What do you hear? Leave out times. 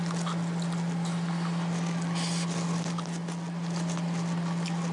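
Close-up eating sounds: chewing and slurping instant noodles and broth straight from a paper cup.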